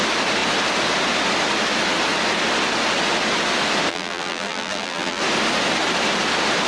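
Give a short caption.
Rain falling steadily in a dense, even hiss, with no separate drops, thunder or other events standing out.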